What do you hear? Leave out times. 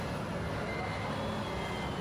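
Radio-controlled model truck running, its sound unit playing a truck engine with a reversing alarm beeping at an even beat, in stretches.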